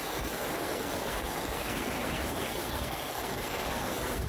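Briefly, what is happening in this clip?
Small stream flowing steadily, a faint even rush of water, with a couple of soft low thumps.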